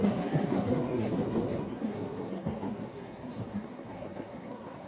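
Running noise of an Osaka Metro 23 series subway train with Mitsubishi GTO-VVVF traction equipment, in an underground tunnel: wheels clacking over rail joints over a dense rumble, with a faint steady tone beneath. The noise grows quieter through the second half.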